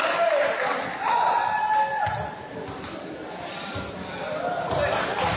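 Voices calling out in a large sports hall between rallies, with a few sharp knocks. The middle stretch is quieter.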